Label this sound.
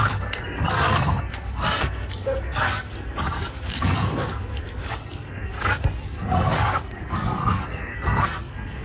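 dog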